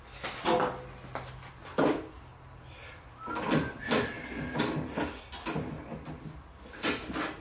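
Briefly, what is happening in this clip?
Tools and cans being handled, moved and set down on a cluttered workbench: a string of irregular knocks and clatters with a few brief clinks.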